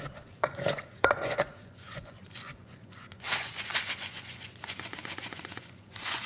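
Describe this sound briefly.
Wooden pestle pounding and crushing cherry tomatoes in a clay mortar.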